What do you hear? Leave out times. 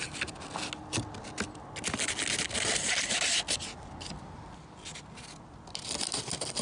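A piece of paper is scraped and rubbed along the joint between a new maple pinblock and the cast-iron plate of a grand piano, in repeated spells of rustling with short pauses. The paper will not slip into the joint, which is the sign that the block sits in solid contact with the plate.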